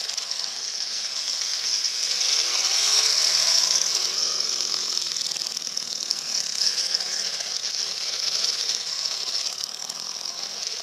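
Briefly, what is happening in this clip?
Several motorcycles ride one after another through a shallow ford: their engines run and rev as each passes, and their tyres throw up splashing water over the hiss of the running stream.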